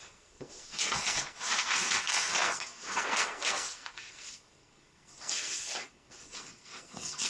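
Large sheets of paper art prints rustling and sliding against each other as they are lifted off a stack and laid down by hand: a long stretch of rustling, then two shorter ones near the end.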